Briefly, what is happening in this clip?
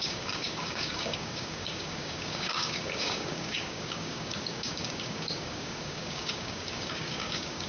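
Shiba Inu eating dry kibble from a bowl.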